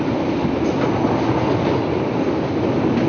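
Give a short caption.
Freight train hauled by two EMD diesel locomotives crossing a rail bridge.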